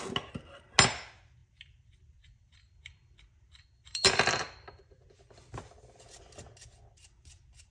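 Metal parts of a small hand plane being taken apart and set down on a workbench: a brief scrape, a sharp clack about half a second in, scattered light clicks, and a louder metallic clatter with a short ring about four seconds in.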